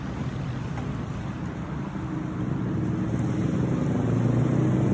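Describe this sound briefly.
Road traffic.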